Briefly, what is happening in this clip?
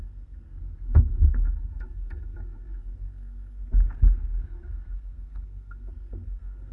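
Sea water sloshing against a plastic sit-on-top kayak hull, with a steady low rumble and a handful of sharp knocks and thumps on the hull as a fish is fought and landed.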